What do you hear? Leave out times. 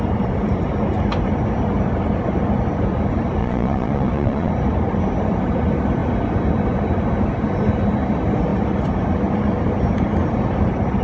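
Steady cabin noise inside an Airbus A319 airliner on final approach: engine and airflow roar with a low steady hum and a fainter higher drone underneath.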